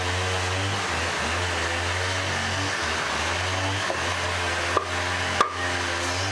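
Electric wood lathe running, a steady motor hum with a wavering whine and a strong hiss over it. Two sharp clicks come near the end.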